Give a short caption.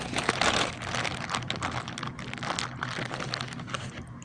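Two small dogs eating leftover chicken: faint, irregular chewing and crunching with scattered sharp clicks.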